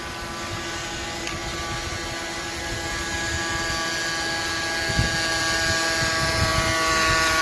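Small brushed electric motor of an RC boat driving a 3D-printed jet drive: a steady whine, growing a little louder near the end. The jet pump is running but barely moving the boat.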